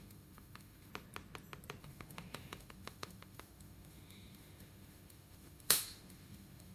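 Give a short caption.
Small vial of luminous powder tapped with a finger to shake the powder into a mixing pot.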